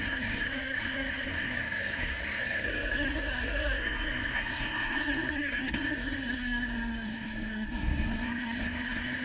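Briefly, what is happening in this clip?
Radical race car's engine at high revs from onboard, its note rising and falling with the throttle and stepping at gear changes.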